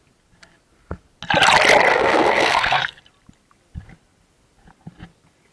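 Water splashing and rushing loudly for about a second and a half near the middle, from a kayak paddle stroke close to the microphone. A few short light knocks come before and after it.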